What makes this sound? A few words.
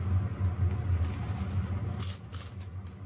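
wax flakes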